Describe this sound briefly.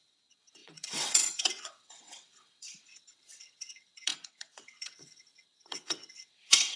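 Scattered metal clinks, taps and rattles as a drill bit and chuck are handled on a drill press, with the motor off.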